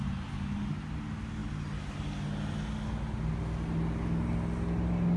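A motor vehicle engine idling steadily: a low hum whose pitch shifts slightly up and down.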